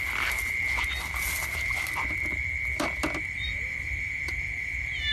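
A steady, high-pitched trill from a night chorus of calling creatures runs throughout, with a single sharp click a little past halfway, the loudest sound, and a few short falling chirps near the end.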